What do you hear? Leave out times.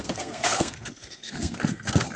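Plastic bags and packaging rustling and crinkling as rubbish is rummaged through by hand.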